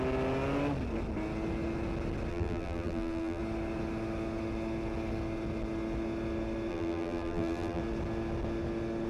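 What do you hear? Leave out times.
Aprilia SR 125 two-stroke scooter engine with a 172 cc Malossi kit, heard while riding.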